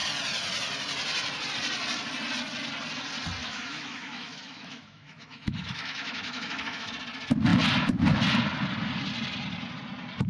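Aerial firework climbing with a long rushing hiss for about five seconds, then bursting: a sharp bang about five and a half seconds in, a louder boom about two seconds later, and another boom near the end.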